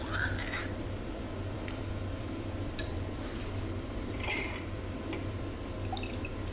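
A metal can and spoon handled against a glass jar: a few soft clicks and one sharper clink about four and a half seconds in, over a steady low hum.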